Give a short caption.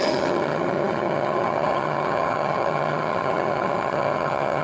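ASUS X543UA laptop running with a loud, steady whine of several tones, the 'jet engine' noise of a broken-down laptop.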